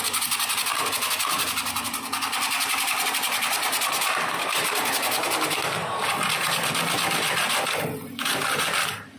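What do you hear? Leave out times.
Sandpaper rubbed rapidly back and forth on a copper refrigerator pipe, scraping it clean at the gas-charging valve joint to get it ready for brazing. The scraping runs on with a few brief pauses.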